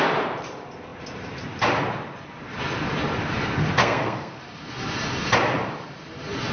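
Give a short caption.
Gunshots echoing through an indoor shooting range: about six sharp reports at irregular intervals, each trailing off in a long reverberant ring off the concrete lanes.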